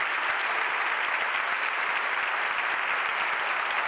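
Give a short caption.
A concert audience applauding steadily as soon as the wind band's piece ends.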